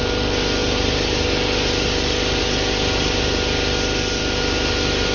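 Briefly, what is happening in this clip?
Steady hum and hiss of a running plasma-cutting setup, a Hypertherm 65 plasma cutter on a CNC plasma table, while the torch moves between cuts on a steel sheet. A higher hiss.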